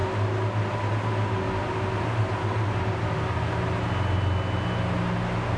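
Lamborghini Aventador LP700-4's 6.5-litre V12 idling steadily as the car rolls slowly and pulls up, with no revving.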